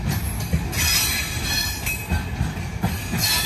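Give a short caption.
Container freight train rolling past: a steady low rumble of wagon wheels on the rails.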